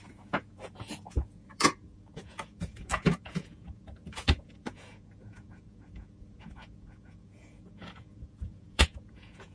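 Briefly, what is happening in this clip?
Irregular clicks, taps and light knocks of hands handling components and cables inside an open desktop computer case.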